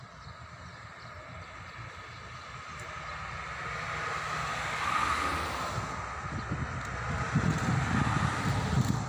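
A vehicle passing on the street: a rushing noise that swells to a peak about four and a half seconds in and eases, then a louder low rumble near the end that cuts off suddenly.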